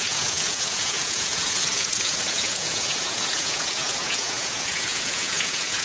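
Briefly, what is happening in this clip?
Steady rain falling on a puddled yard and wet plant leaves: an even hiss with many small drop taps.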